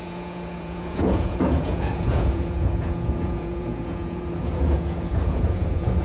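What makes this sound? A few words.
train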